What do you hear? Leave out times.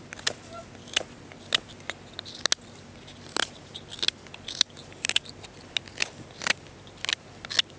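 A large fixed-blade knife carving a small piece of wood in repeated short, sharp cuts, each one shaving off a sliver.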